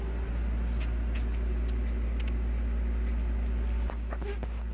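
A steady low mechanical hum, with a few faint clicks and a sharper click about four seconds in.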